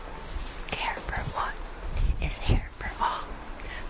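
A person whispering, breathy and without clear words, with a few soft low thumps.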